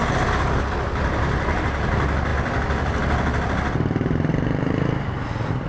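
Honda Activa 5G scooter's small single-cylinder engine running while riding on a wet road, with tyre hiss and wind noise. About three and a half seconds in, a rapid even pulsing from the engine rises for about a second as the scooter slows to turn in, then fades.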